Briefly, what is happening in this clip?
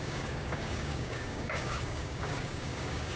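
Wooden spoon stirring a thick vegetable and rice mixture in a skillet, with a few short knocks of the spoon against the pan over a faint steady background.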